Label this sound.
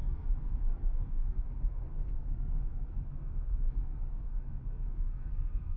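car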